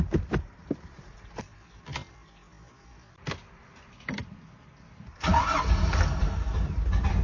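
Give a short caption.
MerCruiser 4.3 V6 inboard engine of a bowrider starting and running on the trailer, after some scattered clicks and knocks.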